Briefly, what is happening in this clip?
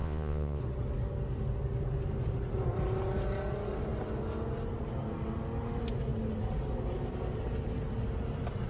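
Car engine and road noise heard inside the cabin of a Mk4 Volkswagen driven briskly along a winding road. The engine's pitch rises and falls again and again as it pulls and eases off through the bends, over a steady low rumble.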